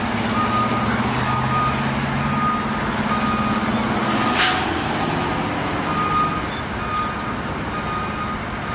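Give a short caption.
Spartan fire engine reversing: its backup alarm beeps steadily over the diesel engine running.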